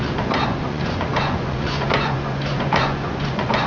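Manual treadle pottery wheel turning as it is pedalled, with a light ticking about two to three times a second over a steady low hum.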